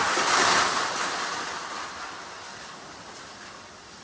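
Typhoon gale and driving rain: a loud gust that eases off over the following seconds.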